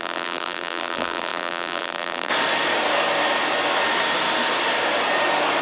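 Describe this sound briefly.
Vacuum cleaner running steadily, its motor giving an even whir.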